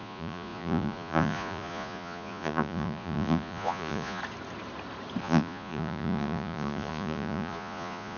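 Irregular knocks and bumps from gear on a suction dredge rig, over a steady rushing background; the loudest knock comes a little past halfway.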